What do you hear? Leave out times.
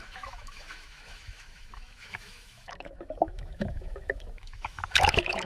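Lake water sloshing and splashing around a waterproof action camera at the surface, muffled as it dips under and comes back up.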